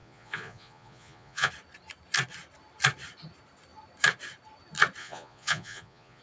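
Kitchen knife chopping small red chilies on a wooden chopping board: about seven separate chops at an uneven pace, roughly one every second.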